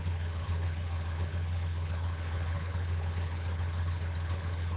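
Datsun 240Z's 2.4-litre L24 inline-six idling steadily, a low even hum without misses or pops.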